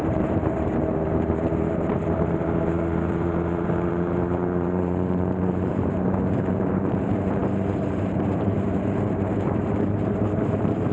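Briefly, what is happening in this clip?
Motorcycle engine running at steady road speed, heard from the bike, over a steady rushing noise.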